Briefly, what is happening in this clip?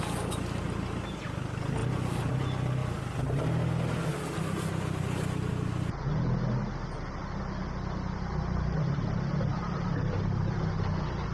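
Four-wheel-drive vehicle's engine working at low revs as it crawls over off-road terrain, its note rising and falling with the throttle, with a few sharp knocks along the way.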